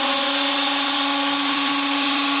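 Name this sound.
food processor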